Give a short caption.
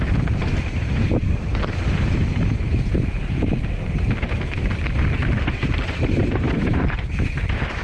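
Mountain bike descending a rough dirt singletrack, its tyres, frame and drivetrain rattling over stones and roots in a stream of short knocks, under steady loud wind buffeting on the camera microphone.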